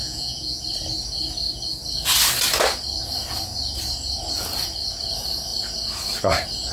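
Steady high-pitched insect chirring in the background, with a brief rustle that ends in a knock about two and a half seconds in and a louder knock near the end.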